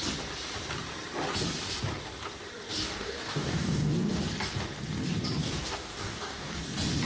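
Glass bottles clinking and rattling against each other and the guide rails as they ride a rotating stainless-steel bottle turntable, over a low machine rumble. Scattered sharp clinks throughout, with the rumble swelling loudest about four seconds in.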